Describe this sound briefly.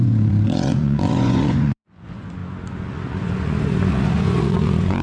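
Racing ATV engines revving up and down as the quads accelerate and ease off along a dirt trail.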